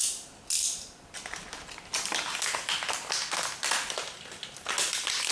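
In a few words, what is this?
utility knife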